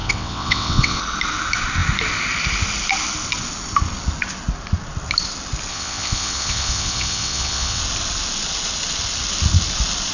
Sound effects > Objects / House appliances
Serving Champagne on Glass 1
Serving a full bottle of champagne in a glass. Can clearly make out the initial "gloob gloob" and afterwards the "fizz" of the bubbles.
Fizz, Serving